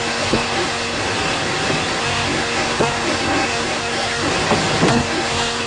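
Comically overpowering blast from an electric hand dryer: a loud, steady rush of blowing air with a thin steady motor whine under it. A few short bumps sit on top of it.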